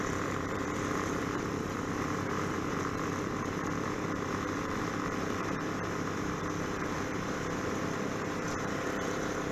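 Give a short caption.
Yamaha Fazer 250's single-cylinder engine running at a steady cruising speed on the road, with wind noise over it; the engine note holds constant with no change in speed.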